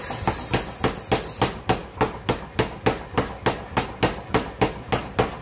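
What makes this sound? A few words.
power hammer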